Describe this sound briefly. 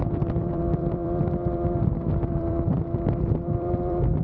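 Yamaha R6's inline-four engine running hard at high revs under way.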